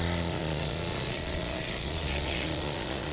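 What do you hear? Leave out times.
Motorcycle engine running at a fairly steady pitch while riding, with wind noise on the microphone.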